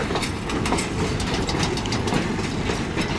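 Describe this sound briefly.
Freight cars of a work train rolling past on steel rails, with a steady rumble and irregular clicks as the wheels cross rail joints.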